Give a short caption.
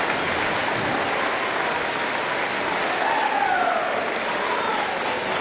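Audience applauding: a steady round of clapping.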